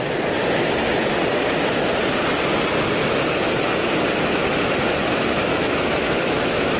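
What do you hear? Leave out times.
Fast mountain river rapids rushing steadily over rocks, a continuous loud hiss of white water.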